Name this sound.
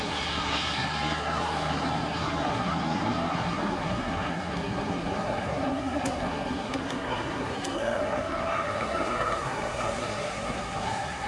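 fire engine siren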